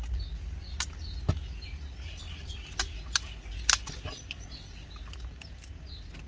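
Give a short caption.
Rubber bands being stretched and wrapped around a smartphone, giving faint squeaky chirps and scattered light clicks and snaps.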